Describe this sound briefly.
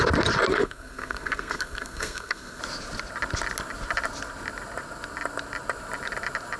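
Handling noise as the camera is picked up and moved.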